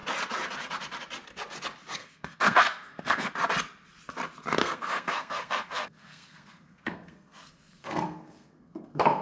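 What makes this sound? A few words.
angle grinder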